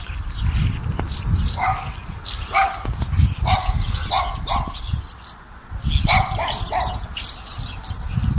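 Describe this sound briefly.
House martins twittering.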